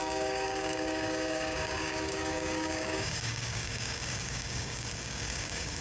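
Stick-welding arc crackling and hissing steadily as a 309 stainless electrode is dragged along a cap bead on carbon steel plate at 70 amps. A steady hum of several tones sounds with it, then stops about three seconds in.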